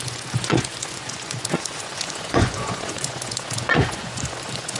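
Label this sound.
hammer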